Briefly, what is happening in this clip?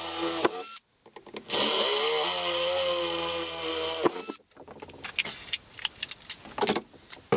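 Cordless drill boring holes through a steel plate.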